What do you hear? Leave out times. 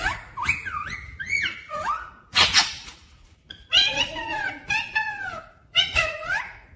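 Rose-ringed parakeet (Indian ringneck) chattering in a run of short, high-pitched phrases whose pitch slides up and down, with brief pauses between them.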